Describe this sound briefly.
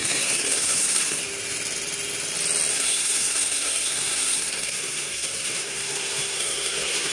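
Electric hand mixer running steadily, its beaters whipping cream in a glass bowl.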